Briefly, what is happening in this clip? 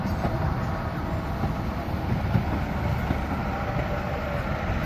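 ScotRail diesel multiple unit passing close by, a steady low rumble of its engine and wheels on the rails.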